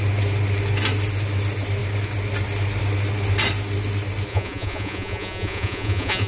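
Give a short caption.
Potato cubes and onion frying in oil in a steel kadai with a steady sizzle.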